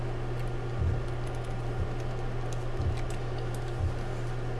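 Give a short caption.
A few faint, scattered clicks of a computer mouse and keyboard over a steady low electrical hum from the microphone.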